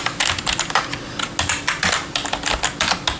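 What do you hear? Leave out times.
Typing on a computer keyboard.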